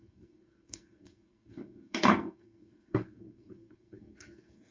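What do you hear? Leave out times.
Soft handling noises from a stuffed crocheted cotton ball and a small terracotta pot: scattered rustles and light knocks.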